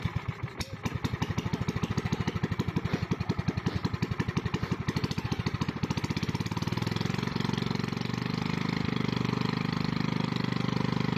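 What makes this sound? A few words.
small engine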